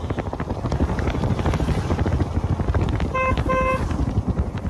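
Wind buffeting the microphone of a moving motorcycle, over road and engine rumble. About three seconds in, a vehicle horn gives two short beeps.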